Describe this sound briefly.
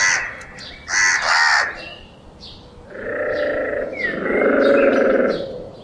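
Rock pigeons and a crow feeding on scattered grain on concrete: bursts of wing flapping and short sharp pecking sounds, with bird chirps and calls among them.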